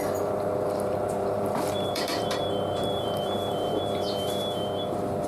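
A fork clinking on a china plate a couple of times during a meal, over a steady low hum in the room. A faint high two-note sound alternates in the background for a few seconds.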